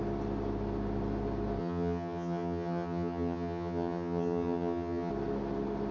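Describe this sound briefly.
Cessna 172R's four-cylinder Lycoming engine and propeller droning steadily in cruise flight, heard from inside the cabin.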